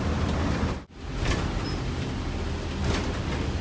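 Bus engine and road noise heard from inside the cab while driving, a steady low rumble. It cuts out abruptly for a moment about a second in, then carries on.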